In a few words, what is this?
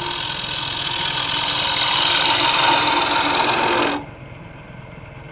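wood lathe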